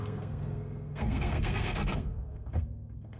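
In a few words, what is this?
car engine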